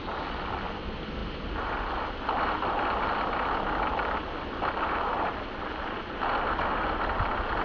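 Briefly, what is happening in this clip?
Jet airliner's engines heard from the ground as it flies high overhead on its landing approach.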